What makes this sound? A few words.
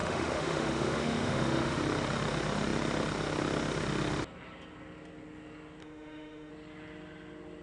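aircraft engine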